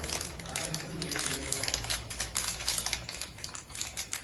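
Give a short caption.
Small clear plastic bag of M3 bolts crinkling faintly as it is handled and opened to take the bolts out.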